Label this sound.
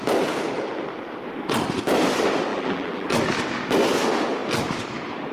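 fireworks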